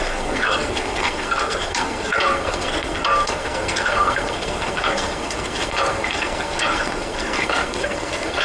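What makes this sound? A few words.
ticking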